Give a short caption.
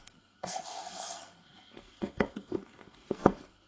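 Cardboard packaging being handled. The inner box slides out of its printed cardboard sleeve with scraping, rubbing hisses, and there are several light taps and knocks as the box is moved and set down on the table.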